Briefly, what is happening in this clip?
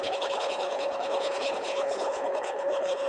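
Pencil rubbing and scratching on paper as the drawing is shaded, with a continuous hiss and a steady hum underneath.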